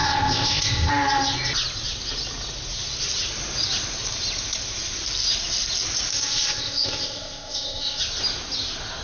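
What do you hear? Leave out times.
Fine mist hissing softly from the nozzle of a hand-pumped garden pressure sprayer, with birds chirping.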